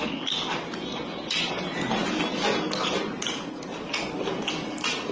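Chewing a mouthful of food with wet smacking clicks, irregular, about one every half second to a second.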